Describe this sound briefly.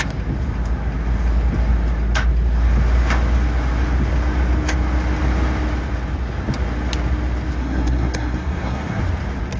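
Car driving in the rain: a steady low rumble of engine and road noise, with many scattered sharp ticks over it.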